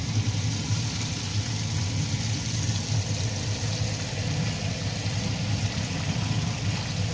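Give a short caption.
Battered chicken pieces deep-frying in hot oil in a pan: a steady sizzle and crackle of bubbling oil.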